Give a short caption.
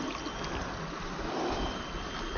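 Fast-flowing river water running steadily.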